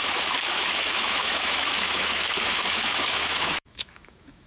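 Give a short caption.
Small waterfall.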